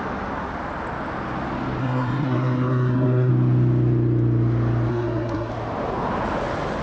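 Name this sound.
truck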